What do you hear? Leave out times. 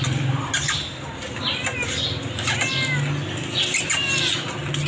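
Hungry stray kitten meowing over and over.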